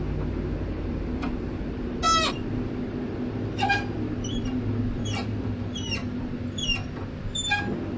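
Repeated short, sharp squeaks of metal on metal, about one a second, as a heated, rust-seized pin is twisted out with water-pump pliers. A steady workshop hum runs underneath.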